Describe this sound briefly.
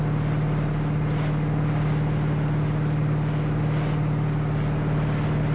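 Lyman motorboat's engine running steadily underway at cruising speed, a constant low drone, with the rush of water and wind over it.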